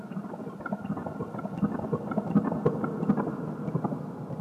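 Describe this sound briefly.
Mutable Instruments Clouds granular processor, fully wet, putting out a dense, crackling, rumbling cloud of grains.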